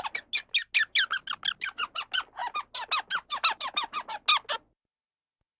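Squirrel calling: a rapid series of sharp, squeaky chirps, about five a second, each falling in pitch. The calls stop abruptly about five seconds in.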